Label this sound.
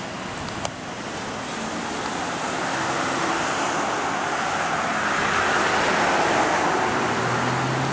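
traffic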